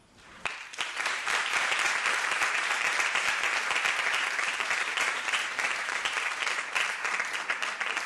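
Audience applauding: the clapping starts about half a second in, holds steady and dies away near the end, marking the close of a speaker's talk.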